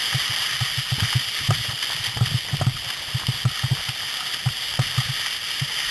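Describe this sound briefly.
A sled sliding fast down a packed snow run: a steady hiss and scrape of snow, with uneven low thumps of wind buffeting the microphone and scattered knocks over bumps.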